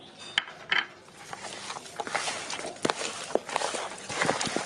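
Raw chicken drumsticks being turned and tossed by hand in a plastic bowl to coat them: two sharp taps near the start, then a dense run of rustling, slapping and tapping of the meat against the bowl.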